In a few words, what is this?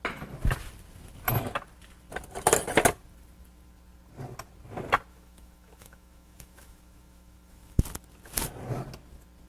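potter's wheel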